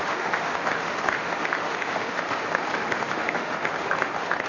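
Large audience applauding, many overlapping hand claps at a steady level.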